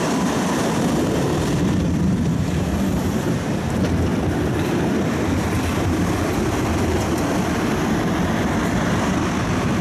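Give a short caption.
Siemens Combino tram running along its line, heard from inside the car: a steady rumble of wheels on rails and running noise.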